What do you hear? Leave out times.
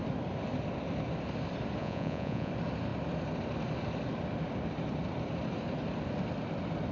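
Steady running of a row of idling snow plow dump trucks.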